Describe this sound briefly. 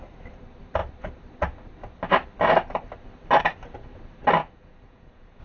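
Irregular clicks and short crackly bursts from an Ekco MPT333 transistor radio as it is handled on the bench.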